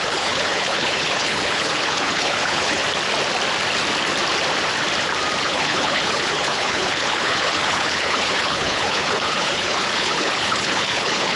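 Shallow creek water running steadily over a riffle.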